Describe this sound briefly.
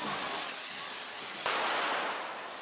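Correfoc fireworks spraying sparks, a continuous hissing and crackling.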